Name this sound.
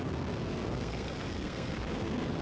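wind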